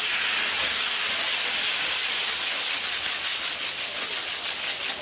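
Ground firework wheel spinning, its fountain charges spraying sparks with a loud hiss that pulses in a quickening rhythm of about five or six beats a second as the wheel turns. The hiss cuts off suddenly a little over four and a half seconds in, when the charge burns out.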